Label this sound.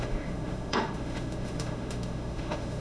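frying pan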